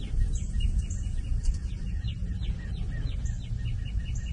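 Low, steady rumble of a Freightliner truck's diesel engine idling through a home-built stainless muffler that keeps it quiet. Over it, a bird chirps in quick repeated short notes, several a second.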